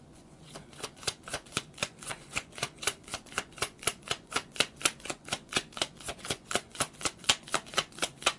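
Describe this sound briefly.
Tarot deck being shuffled by hand overhand: runs of quick soft card flicks as small packets fall from one hand onto the deck in the other, broken by a few short pauses and a few stronger single taps.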